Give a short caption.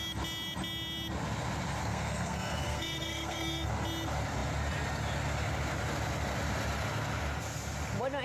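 Tractor and truck engines running in a road blockade, a steady rumble throughout.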